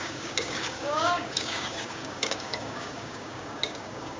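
Shrimp and glass noodles sizzling in a small steel wok over a gas burner, while a metal ladle and tongs stir and knock against the pan about four times.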